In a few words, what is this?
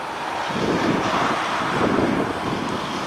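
wind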